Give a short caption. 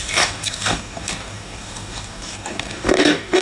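Hard ice cubes bitten and crunched between the teeth: a run of sharp, rapid crunches, with three louder bouts of biting and quieter chewing between.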